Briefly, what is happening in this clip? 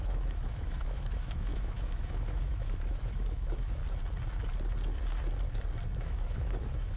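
Steady wind rumble buffeting the microphone, with road and tyre noise from a recumbent trike rolling along.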